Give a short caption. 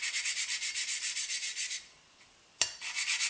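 Kawasaki KZ650 valve being hand-lapped into its seat with lapping compound: a gritty grinding rasp in four spells, each pulsing quickly as the suction-cup stick is spun back and forth between the palms. The last three spells each begin with a sharp click as the lifted valve is set back down on its seat.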